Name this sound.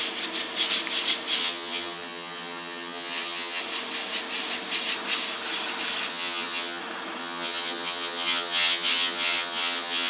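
airbrush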